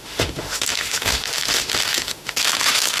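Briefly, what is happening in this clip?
Foil Pokémon booster packs crinkling and rustling as they are shuffled by hand, in three spells with short pauses between.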